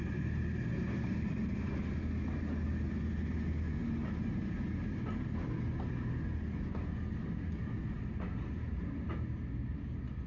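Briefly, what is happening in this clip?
Class 09 diesel shunter's English Electric six-cylinder engine running as the locomotive moves a Pullman coach along the line, a steady low drone.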